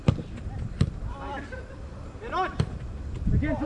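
A soccer ball being kicked on artificial turf: two sharp thuds in the first second and a third near three seconds in, with players' distant shouts between them.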